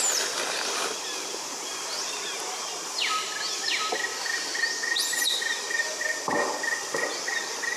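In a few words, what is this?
baby monkey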